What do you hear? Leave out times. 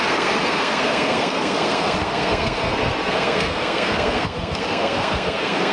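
Waterfall water rushing, a steady loud noise.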